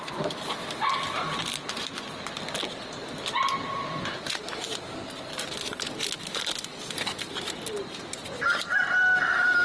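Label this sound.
rooster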